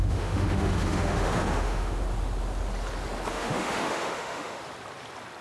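Ocean surf and wind with a deep low rumble underneath, starting suddenly and slowly fading out.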